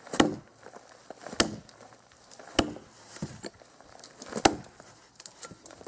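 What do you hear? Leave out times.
Cold Steel Trail Hawk tomahawk chopping into a dead log.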